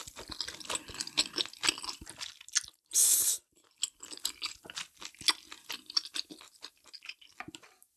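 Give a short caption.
Close-up chewing and crunching of spicy hot pot food, napa cabbage and meat, with wet mouth sounds in quick irregular clicks.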